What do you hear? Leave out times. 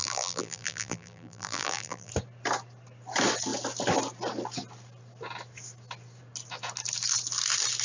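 Hand unboxing of a cardboard hockey card hobby box: the box flaps and sealed foil packs rustle, click and crinkle as the packs are pulled out.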